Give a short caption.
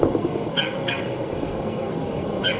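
A bird calling over and over.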